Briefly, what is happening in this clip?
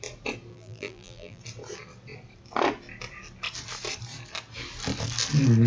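A person eating.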